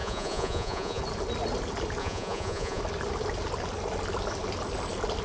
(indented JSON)
{
  "title": "villa roccabella le pradet",
  "description": "traitements des eaux de pluie",
  "latitude": "43.11",
  "longitude": "6.00",
  "altitude": "55",
  "timezone": "Europe/Berlin"
}